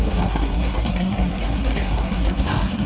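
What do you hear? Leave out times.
Offshore performance powerboat engines idling, a steady low-pitched running sound.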